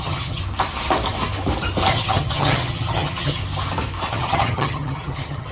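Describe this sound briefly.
Cardboard box and its contents being handled: scattered soft knocks, clicks and rustles over a low steady hum.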